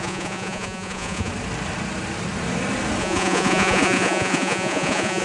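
Forklift engine running, revving up about two seconds in and staying louder as the machine is worked.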